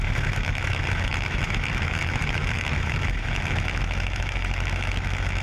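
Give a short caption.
Racing kart's Briggs & Stratton Animal single-cylinder four-stroke engine running steadily at racing speed, heard from onboard with wind rushing over the microphone.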